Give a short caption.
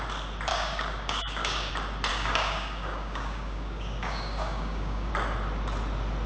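Table tennis ball knocking sharply off the bats and the table in quick rallies, clusters of clicks with pauses between points, over a steady low hum.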